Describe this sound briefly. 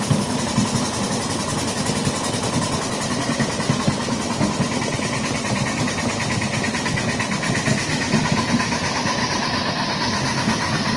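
Ride-on miniature live-steam train running steadily along its track, heard from a riding car: a continuous rumble with a dense clatter throughout.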